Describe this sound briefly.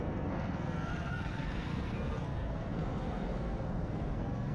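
Steady riding noise from a Yamaha R15 motorcycle moving slowly through traffic: engine and road noise blend into one constant sound.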